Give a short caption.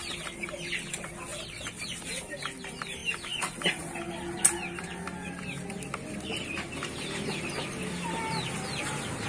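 A flock of Ayam Cemani chickens clucking, with many short high chirps throughout and a few sharp clicks.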